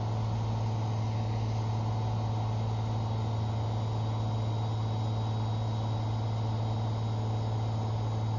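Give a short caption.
A machine running with a steady low hum and a faint high whine, unchanging throughout.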